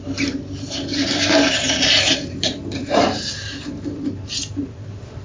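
Knife blade scraping and rubbing along the inside edge of a glass baking dish, loosening a set flan from its sides: a run of uneven scraping strokes over the first three seconds or so, then a couple of shorter scrapes near the end.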